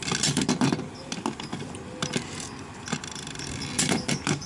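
Small hard plastic toy figures knocking and clattering on a hard surface as they are handled: quick irregular clicks and taps, bunched about half a second in and again around four seconds in.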